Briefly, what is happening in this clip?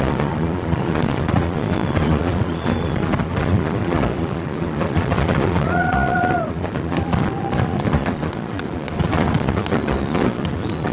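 Aerial fireworks display: a dense, continuous run of shell bursts and bangs.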